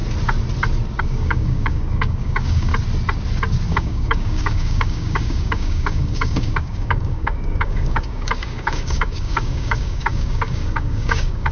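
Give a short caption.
Inside a Mercedes Actros truck cab.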